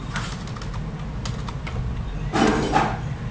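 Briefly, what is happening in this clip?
Computer keyboard typing: irregular key clicks as short commands are typed.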